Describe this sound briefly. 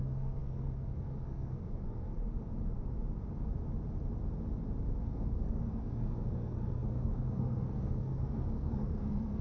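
Seat Leon's engine and road noise heard from inside the cabin.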